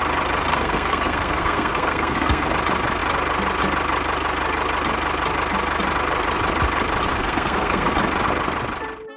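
Motor of a toy tractor running steadily under load as its blade pushes sand, a constant hum that cuts off near the end.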